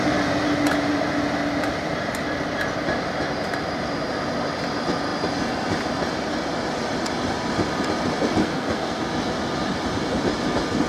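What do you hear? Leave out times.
Two diesel locomotives, a Class 66 leading a Class 57, both with EMD two-stroke diesel engines, running past at low speed. The engine notes rise as they approach and get louder.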